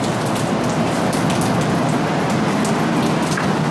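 Steady rain falling on pavement: an even hiss with faint scattered ticks of drops.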